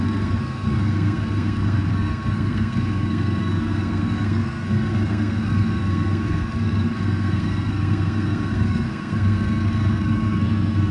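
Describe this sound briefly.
5.5 W diode laser engraver running through an engraving job: a steady hum with a thin, steady high whine above it.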